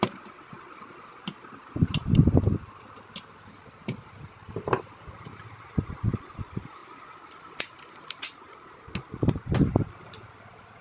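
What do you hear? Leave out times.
Hands handling a toy scale-model car while it is being reassembled: scattered small clicks and taps from the parts, with a few dull thumps.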